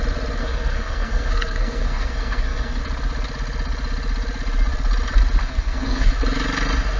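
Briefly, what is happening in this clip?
Beta 430 RR-S four-stroke single-cylinder enduro engine running steadily as the motorcycle is ridden, heard from on the bike. The rider finds it smooth at low revs and not inclined to stall.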